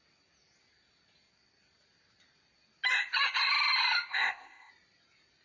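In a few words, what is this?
rooster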